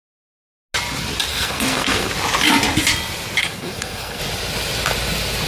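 Flat metal spatula stirring a bubbling curry of potato and taro in a metal pan, scraping and clinking against the pan over a steady simmering hiss. It starts suddenly about a second in, after silence, with half a dozen sharp clinks spread through it.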